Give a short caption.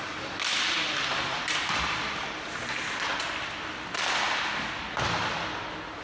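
Ice hockey play echoing in an arena: a series of sharp cracks and knocks from sticks striking the puck and the puck hitting the boards, about eight in all.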